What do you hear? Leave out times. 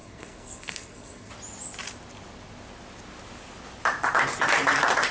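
A quiet room with a few faint clicks and rustles of pens and paper.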